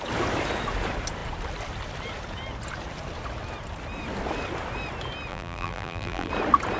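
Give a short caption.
Sea water sloshing and splashing around a swimmer.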